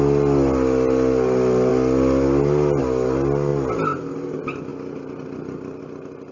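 Vintage minibike's small single-cylinder engine running hard at high revs, its pitch wavering slightly, until the throttle drops about four seconds in. The sound then dies away.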